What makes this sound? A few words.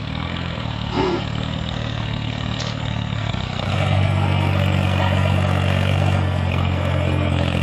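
tractor engine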